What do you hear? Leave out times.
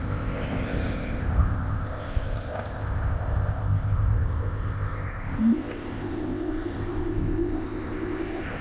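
Steady outdoor road-traffic background with a low rumble.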